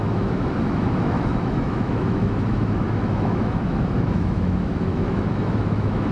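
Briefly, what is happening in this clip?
Steady road noise and engine hum inside a moving car's cabin, a low, even rumble that does not change.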